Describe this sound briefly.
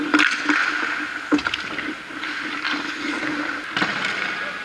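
Ice hockey goalie practice on the rink: skate blades scraping and carving the ice, with frequent sharp clacks of sticks and pucks and a few louder knocks, over a steady hum.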